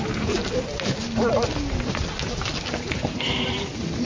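Goats bleating in short calls, with a few clicks of hooves on stones.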